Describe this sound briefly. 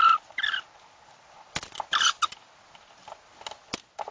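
A hand tool cutting through a model railway rail to make an insulated block section: a scatter of small clicks and short, faint metal squeaks at uneven intervals.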